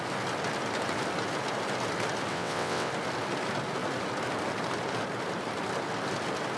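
Steady rain falling, a dense, even patter with no thunder.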